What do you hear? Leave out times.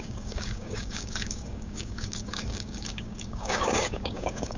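Close-up eating sounds: chewing and lip smacks, and wet squishing as rice is mixed with dal by hand on the plate, a dense run of small clicks and smacks over a steady low hum.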